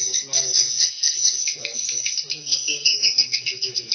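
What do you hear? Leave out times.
Swiftlets twittering: a dense, unbroken high chatter of short chirps and clicks filling a swiftlet house.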